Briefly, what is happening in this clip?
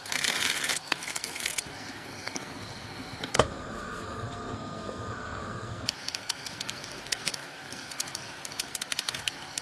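Irregular clicks, scrapes and rattles of small metal parts and hand tools as a 1979 Kenwood KA-405 amplifier's front panel is stripped: knobs pulled off, the nuts on the control shafts undone with a nut driver, and panel screws turned with a screwdriver.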